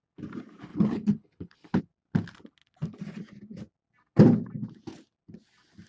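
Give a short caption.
Cardboard shipping cases being handled on a table as a sealed case of trading card boxes is unpacked. Irregular scraping, crinkling and thuds of cardboard are heard as the inner cases are lifted out and set down.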